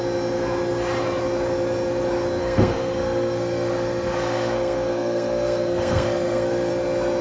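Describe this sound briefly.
Haas VF-6/40 CNC vertical machining centre running under power: a steady machine hum with two steady whining tones, and a couple of faint light knocks.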